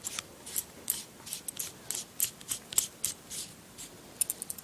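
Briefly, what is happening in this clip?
A pen-style laser pointer being handled, giving a run of light clicks and scrapes.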